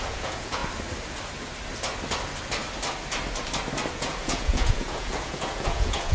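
Summer thunderstorm rain falling steadily, with irregular sharp drops ticking on a surface close by. Low rumbling bursts come in over the last couple of seconds.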